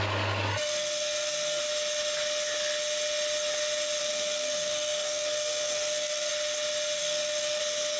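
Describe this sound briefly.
Sieg C6 metal lathe running steadily, turning a 30-degree taper on an aluminium bar: an even whine over a hiss, with a couple of faint ticks.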